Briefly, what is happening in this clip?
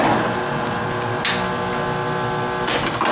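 Sony five-disc CD changer with its tray open giving four sharp clicks from its front-panel buttons and tray mechanism.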